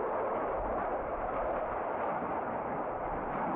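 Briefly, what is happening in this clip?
Fighter jet flying past at low level: a loud, steady roar of jet engines that swells in just before and holds, with a rough crackle.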